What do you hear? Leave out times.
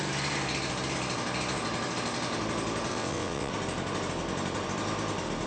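Stihl FS70 two-stroke strimmer engine catching at once from a recoil pull and running on full choke. It is trying to keep going but can't on full choke: the sign to switch to half choke.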